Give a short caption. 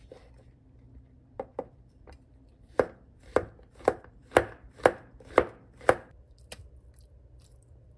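A kitchen knife chopping carrot into thin strips on a plastic cutting board.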